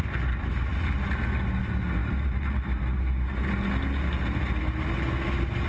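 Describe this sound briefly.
Street stock race car's engine at racing speed, heard from an onboard camera, running loud and steady and rising in pitch several times as it accelerates out of the turns onto the straights.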